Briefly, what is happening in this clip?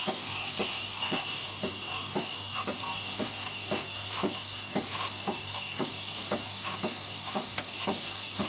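Breville Barista Express steam wand hissing steadily in a pitcher of non-dairy milk as the milk is steamed.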